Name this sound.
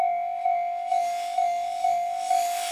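level crossing bell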